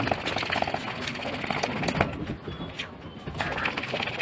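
Epoxy resin and hardener being stirred by hand in a small steel bowl: irregular scraping and clicking of the mixing tool against the metal. A bird calls in the background.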